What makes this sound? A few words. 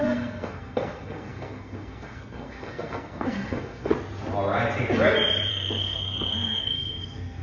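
voices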